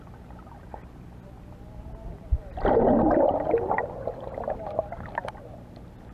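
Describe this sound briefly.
Muffled water sounds picked up by an action camera held underwater.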